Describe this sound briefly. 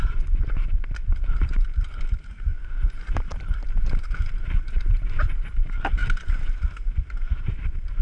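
Mountain bike ridden fast down rough forest singletrack: the bike rattles and knocks constantly over roots and rocks, over a low rumble from the tyres on dirt. A steady high whir runs underneath.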